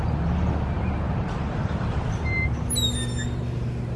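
Steady low rumble of motor-vehicle traffic, with a short cluster of high squeals about three seconds in.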